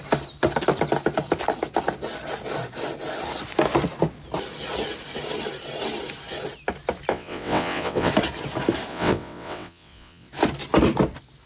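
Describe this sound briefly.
Close-up crinkling and rustling of paper and tape-covered paper crafts being handled, with many quick crackles and taps as a paper box is opened and a tape-wrapped paper headphone model is lifted out and turned over in the hands.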